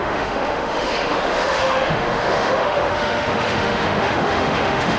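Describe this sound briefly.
Double-stack intermodal freight train passing close by: a steady rumble and rattle of loaded container well cars rolling on the rails, with faint wheel squeal now and then.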